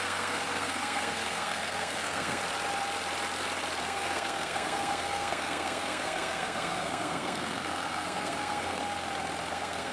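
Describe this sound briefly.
New Holland TT55 tractor's diesel engine running steadily under load while its rear rotary tiller churns through wet paddy mud.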